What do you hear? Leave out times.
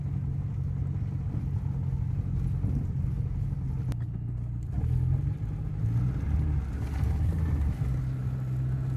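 Peugeot 106 engine and tyre noise heard inside the cabin while driving over rough dirt, a loud steady low drone.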